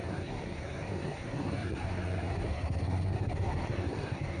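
Floodwater pouring over a small concrete weir, a steady rushing of falling water. A low rumble swells briefly about three seconds in.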